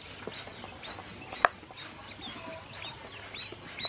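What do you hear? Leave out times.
A brood of ducklings peeping continually, many short high peeps overlapping one another.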